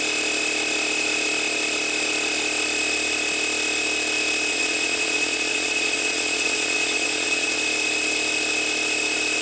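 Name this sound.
air compressor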